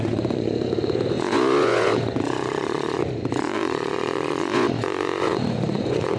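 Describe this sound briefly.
Kawasaki KLX dirt bike's stroked 177 cc single-cylinder four-stroke engine revving hard under riding, its pitch climbing and falling again and again as the throttle is opened and closed through the gears.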